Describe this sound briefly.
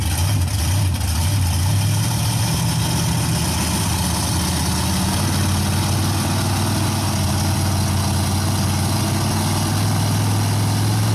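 Engines of two lifted mud trucks running steadily under load in a tug of war, a low engine note that swells and rises in pitch a couple of times as the throttle is pushed.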